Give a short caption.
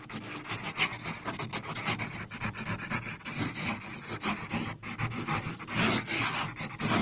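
Pencil writing quickly on paper, as in shorthand: a faint, continuous scratching made of many short strokes.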